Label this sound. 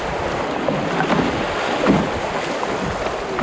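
river rapids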